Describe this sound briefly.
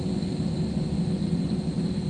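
Steady rumble of a jet airliner taxiing, heard inside the passenger cabin, with a faint steady engine whine.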